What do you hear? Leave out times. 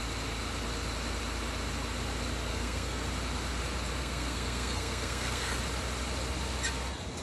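Inside a moving bus: steady engine and road noise while it runs along the highway.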